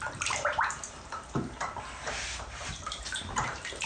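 Bathwater lapping and dripping as a child shifts his body in a filled bathtub, with small scattered splashes.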